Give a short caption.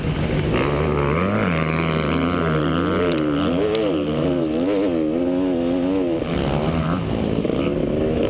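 Motocross bike engine heard from onboard, revving up and down over and over as the rider accelerates and backs off around the dirt track, with heavy wind rumble on the microphone.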